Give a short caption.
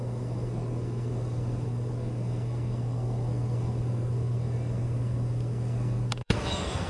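Steady low-pitched hum of indoor room tone.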